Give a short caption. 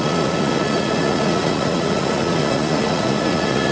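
Turbine helicopter in steady cruise flight, heard from inside the cabin: a constant rush of rotor and engine noise with a steady high turbine whine running through it.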